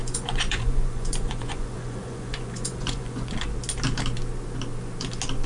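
Computer keyboard keys pressed in short, irregularly spaced clicks, single keystrokes rather than continuous typing.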